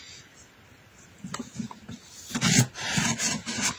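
Pen scratching on paper in short irregular strokes as a line of handwriting is written, starting about one and a half seconds in.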